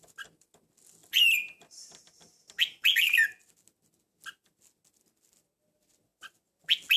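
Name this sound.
bulbul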